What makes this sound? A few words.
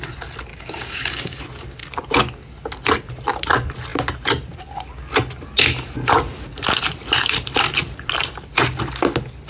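slime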